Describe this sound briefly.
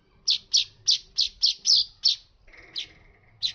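Male golden-headed weaver (manyar kepala emas) singing.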